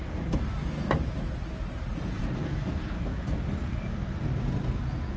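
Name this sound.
cleaver chopping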